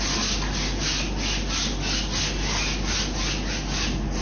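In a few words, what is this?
paintbrush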